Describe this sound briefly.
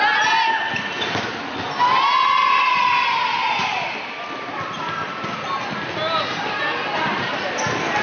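Volleyball play: sharp hits of the ball among players and spectators calling and shouting.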